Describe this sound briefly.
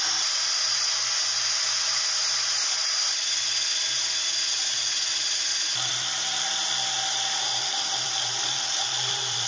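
Cordless drill spinning a rotary wire brush against the rusty steel tang of an old screwdriver, stripping the rust.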